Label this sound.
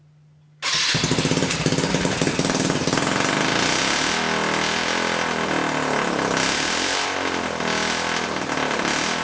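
small engine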